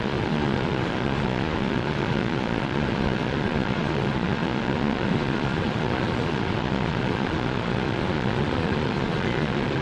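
Electric suburban train running at speed, heard from inside the carriage: a steady rumble and hiss with no clear rail-joint rhythm.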